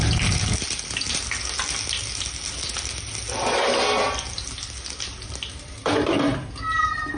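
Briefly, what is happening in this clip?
Whole pointed gourds (parwal) sizzling as they fry in hot oil in a kadhai, with a steady hiss broken by a few knocks of the pan and its glass lid.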